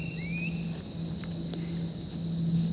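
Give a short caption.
Steady chorus of crickets and other insects.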